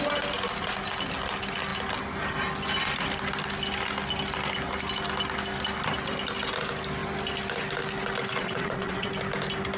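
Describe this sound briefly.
Pharmech TC 700 tablet counting and filling machine running. Its motor and feeders make a steady hum, over a dense, continuous rattle and clinking of tablets feeding through the machine.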